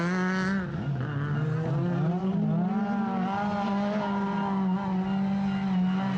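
Fiat Punto Super 1600 rally car's four-cylinder engine revving hard out of a hairpin, the pitch climbing, dropping sharply at a gear change, then held high, with another rally car's engine running alongside.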